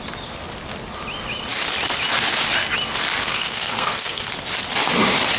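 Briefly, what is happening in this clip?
A knife cutting slices from a dense rye bread loaf on a wooden board: intermittent short rasping strokes.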